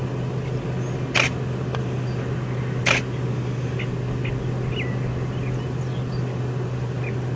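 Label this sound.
ambience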